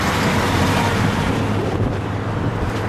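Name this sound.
train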